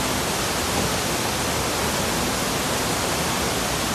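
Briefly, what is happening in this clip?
Steady rush of churning water surging out of a wave-pool tunnel, even and unbroken, with a faint low hum beneath it.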